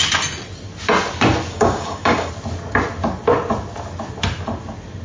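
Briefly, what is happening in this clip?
Kitchen utensil clatter: a wooden spoon stirring and knocking against a nonstick frying pan of chopped onions, a bowl set down on the counter, and spoons laid on a plastic spoon rest. Irregular knocks and clinks.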